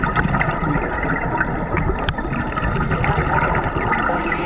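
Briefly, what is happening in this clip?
Underwater reef sound heard through a camera's waterproof housing: a steady watery rush dotted with fine crackling ticks.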